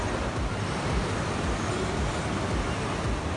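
Steady rushing roar of water pouring over Fourteen Falls.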